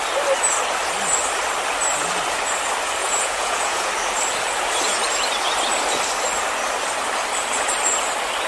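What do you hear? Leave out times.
Shallow forest stream flowing steadily over stones.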